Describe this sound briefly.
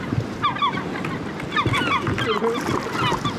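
A bird calling over and over with short, downward-slurred notes, over the steady rush of river rapids.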